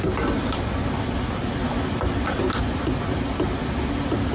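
Spatula stirring thick curry in a square aluminium mess tin: a few faint scrapes and taps against the pan over a low steady background noise.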